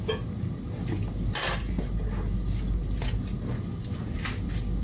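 Potato masher knocking against a glass dish as boiled potatoes are mashed. A few scattered clinks, one much louder about one and a half seconds in.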